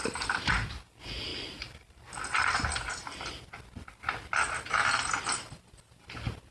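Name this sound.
cat toy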